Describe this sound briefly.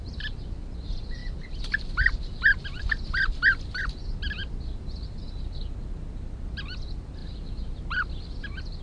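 European bee-eaters calling: clusters of short, rolling calls come and go.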